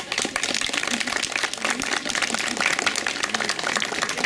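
A crowd clapping: many hands applauding at once in a dense, irregular patter that starts suddenly.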